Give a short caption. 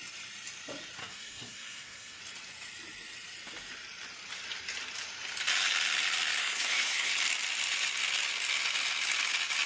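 Battery-powered toy train's small motor and plastic gears whirring steadily, with light clicks and rattles from the track.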